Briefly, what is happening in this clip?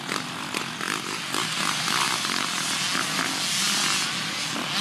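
Enduro motorcycle engines revving and blipping on a muddy course.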